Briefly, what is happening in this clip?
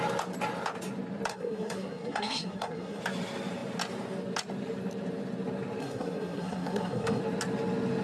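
Hammer striking steel in irregular repeated blows, over a steady low machine hum.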